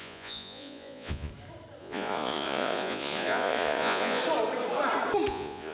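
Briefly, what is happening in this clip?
Indistinct voices of several people talking in a large, echoing sports hall.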